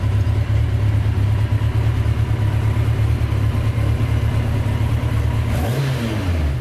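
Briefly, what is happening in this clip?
Yamaha Diversion 900's air-cooled inline-four engine idling steadily.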